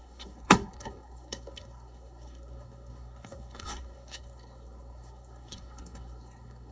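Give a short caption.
A cat jumping down between wall shelves: a few knocks and thuds as it lands and brushes objects.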